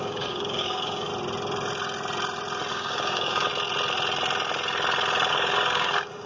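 Scroll saw running, its blade stroking rapidly up and down as it cuts thin wood. The sound is steady and drops noticeably about six seconds in.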